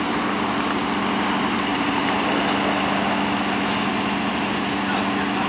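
A steady low mechanical hum with a constant drone in two low tones, unchanging throughout.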